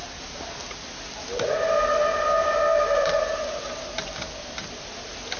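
Fine stainless steel wire being coiled by hand into a spring, with faint scattered ticks of the wire. A little under one and a half seconds in, a sharp click is followed by a ringing tone that fades over about two seconds.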